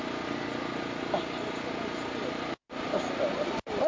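A steady low hum with faint crowd voices behind it. The sound cuts out to silence twice, briefly, near the end.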